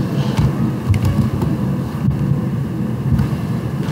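A few faint, scattered computer keyboard keystrokes, about five taps spread over the few seconds.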